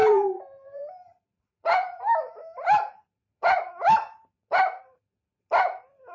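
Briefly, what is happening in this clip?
Small chihuahua dog barking at play in short high yips.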